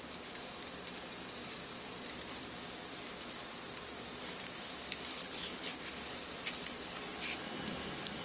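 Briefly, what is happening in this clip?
Origami paper being folded and creased by hand: faint, irregular rustles and crinkles with sharp little clicks as the paper is pressed and pinched into shape.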